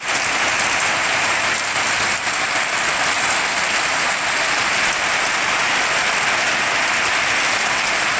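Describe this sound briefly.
Heavy tropical rain pouring down steadily, a dense even hiss of drops.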